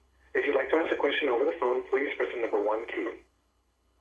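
Speech only: a voice talking over a telephone line, thin and narrow-sounding, stopping about three and a half seconds in.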